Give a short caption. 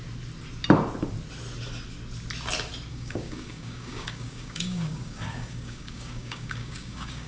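Cutlery and dishes clinking now and then as people eat.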